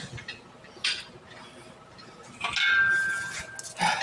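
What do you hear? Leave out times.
A Pittsburgh hydraulic engine hoist banging and clanking as it is pumped up to raise the new front beam.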